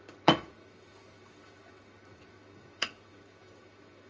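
Two sharp clinks of kitchen utensils and bowls knocking together: a loud one about half a second in and a lighter one about three seconds in, over a faint low hum.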